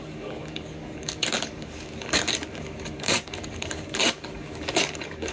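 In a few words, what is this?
plastic bag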